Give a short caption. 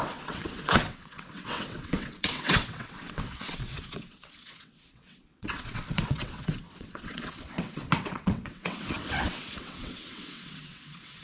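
Packing tape being peeled and torn off a cardboard shipping box, in irregular rasping strips, with cardboard crinkling and scraping.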